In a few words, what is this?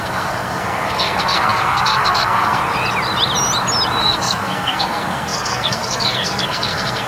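birds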